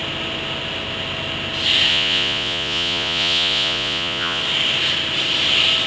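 Forklift running with a steady hum; about two seconds in a louder hiss comes in and rises and falls.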